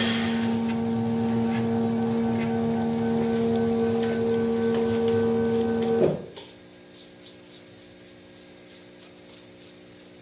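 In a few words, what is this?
milling machine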